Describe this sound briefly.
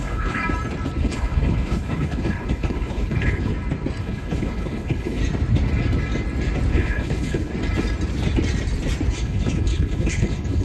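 Passenger train coaches rolling past at low speed: a steady low rumble of wheels on the track, with scattered clicks as the wheels pass over rail joints.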